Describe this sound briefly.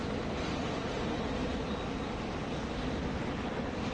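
McDonnell Douglas DC-10 trijet's jet engines, a loud, steady noise as the airliner rolls out along the runway after touchdown.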